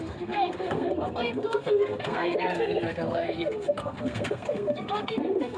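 Domestic pigeons cooing over and over, several calls overlapping, mixed with other birds' calls.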